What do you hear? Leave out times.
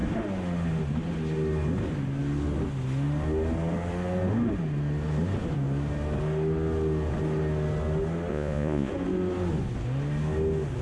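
Sea-Doo GTI 720's two-stroke twin engine running at speed under way on the water, its revs swinging up and down again and again.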